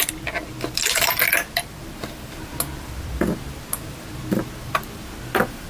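3D-printed plastic parts crackling and popping loose as a flexible textured build plate is bent, about a second in. This is followed by a string of single sharp clicks, roughly one every half second, as the remaining printed pieces are snapped off the plate one by one.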